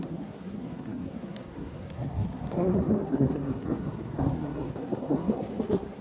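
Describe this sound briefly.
Thunderstorm: steady heavy rain with hail falling, and several long rolls of thunder.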